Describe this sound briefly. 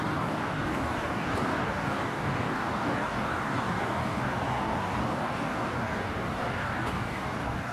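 Steady road traffic noise.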